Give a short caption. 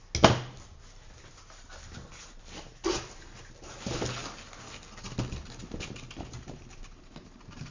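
A sealed cardboard shipping case being opened by hand: flaps pulled open and cardboard rustling and scraping, with sharp knocks as the boxes inside are pulled out and set down on the table.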